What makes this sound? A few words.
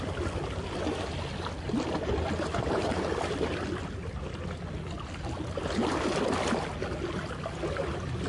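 waves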